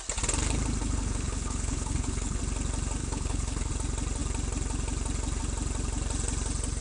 forklift running for a short time then shutting it off